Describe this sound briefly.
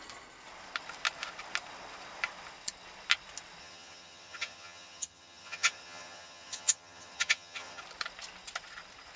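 Thin elm slats clacking and knocking against one another and the workbench as they are handled, lifted apart and set back down side by side.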